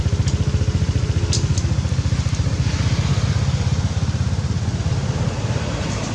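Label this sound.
engine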